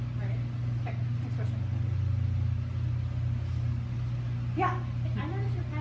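A steady low hum under faint voices, with a short pitched voice sound about four and a half seconds in.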